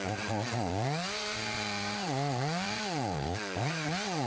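Two-stroke chainsaw running, its revs rising and falling over and over, then starting to die away at the very end as it runs out of fuel.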